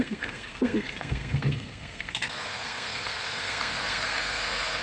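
Pieces of eel deep-frying in hot oil in a wok: a sizzling hiss that starts suddenly with a click about halfway through and then holds steady.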